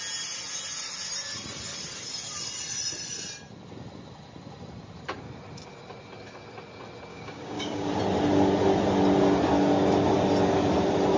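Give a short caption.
Handheld angle grinder grinding a steel wheel rim as it turns in a lathe, a hissing, scraping grind in several passes with short lulls between them.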